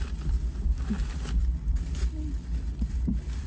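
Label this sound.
plastic bag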